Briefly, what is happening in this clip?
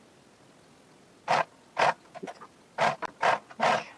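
Short, sharp rustles and clicks from lace fabric being handled and pulled at a sewing machine.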